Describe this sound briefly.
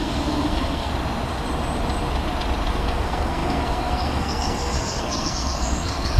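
BR Class 37 diesel locomotive approaching slowly.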